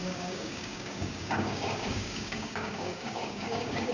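Sliced onions sizzling in hot oil in a wok while they are stirred with a steel ladle, which scrapes and knocks against the pan a few times.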